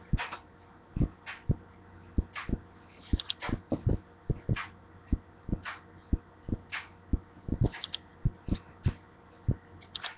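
Irregular soft thumps and knocks, two or three a second, over a faint low hum.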